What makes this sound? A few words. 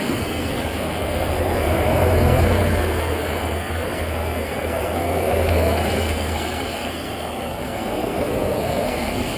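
passing vehicles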